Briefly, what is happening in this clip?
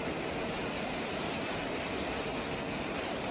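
R46 subway train running past along the platform, its cars giving a steady loud rumble of wheels on rail.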